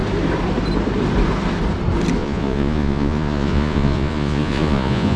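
Garbage truck's engine running steadily, a low unbroken drone.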